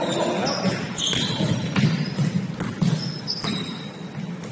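Basketball being dribbled on a court: a steady run of about six bounces, a little under a second apart.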